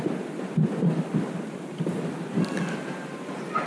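Irregular soft, dull low thumps over the steady background noise of a large hall.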